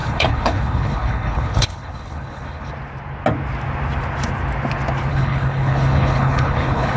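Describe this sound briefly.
Scattered sharp metallic clicks and clinks of hand tools and engine parts as a wrench works the engine-mount through-bolt and the mount bracket and timing belt are handled, over a steady low hum.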